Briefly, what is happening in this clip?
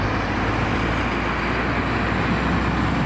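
Steady road traffic: engines and tyres of passing cars, vans and trucks.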